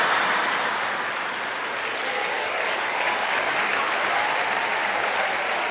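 A large theatre audience applauding and laughing. The applause breaks out at once and holds steady.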